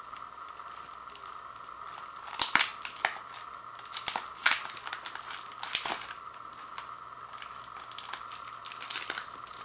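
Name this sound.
shrink wrap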